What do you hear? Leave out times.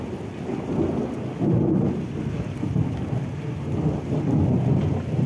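Rain falling over a street.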